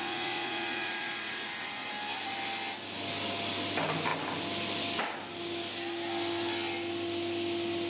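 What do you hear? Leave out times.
Sliding panel saw running and cutting melamine-faced board: a steady whine over the hiss of the cut.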